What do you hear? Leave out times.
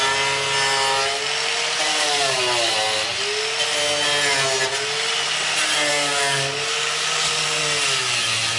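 Handheld electric power tool with a wire brush or stripping disc scouring old, flaking undercoating off a car's steel underbody.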